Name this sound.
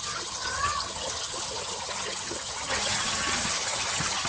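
pond water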